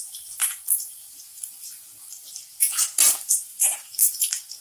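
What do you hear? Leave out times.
A spatula scraping and knocking against a kadhai as chopped onion and green chillies are stir-fried in oil: a run of irregular scrapes.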